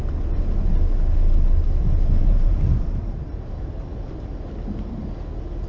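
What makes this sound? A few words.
vehicle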